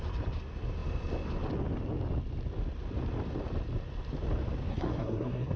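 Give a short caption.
Small Honda automatic scooter running along a road, its engine and road noise under a steady, heavy wind rumble on the microphone from the ride.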